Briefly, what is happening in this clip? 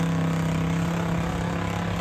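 An engine running at a steady speed.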